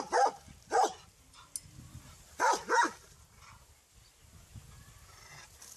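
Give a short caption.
A large dog barking in short bursts of two to five barks.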